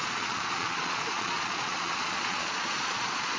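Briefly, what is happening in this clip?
Xplode Vezuv ground fountain firework burning.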